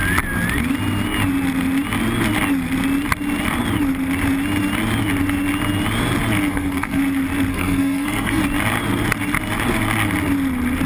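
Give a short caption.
Arctic Cat M7 snowmobile's two-stroke engine heard from on board, running hard at speed with the revs wavering up and down.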